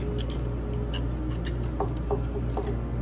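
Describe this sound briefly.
Light metallic clicks and small scrapes of a caliper and a thin steel gauge being set against a rifle action, coming at irregular intervals over a faint, steady low hum.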